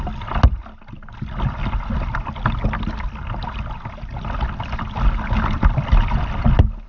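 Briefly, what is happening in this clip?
Kayak paddling: water splashing and dripping off the paddle blades with each stroke, with sharp knocks now and then as the paddle strikes the hull.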